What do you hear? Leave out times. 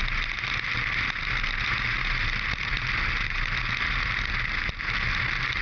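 Suzuki Swift rally car at speed on a wet stage: its engine runs under load, the note shifting up and down, under a loud, steady hiss of spray and road noise.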